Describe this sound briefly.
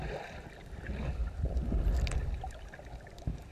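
Shallow seawater lapping and splashing against an action camera at the water's edge, with sharp clicks.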